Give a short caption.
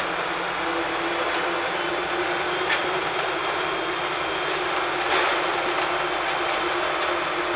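LiAZ-5256 city bus driving between stops: steady diesel engine and road noise inside the passenger cabin, with a few short clicks or rattles.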